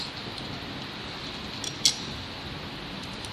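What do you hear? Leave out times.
Small metal parts clicking and clinking as aluminium fittings, screws and a screwdriver are handled on a carbon-fibre frame during assembly: sharp, irregular clicks scattered throughout, over a steady low background hum.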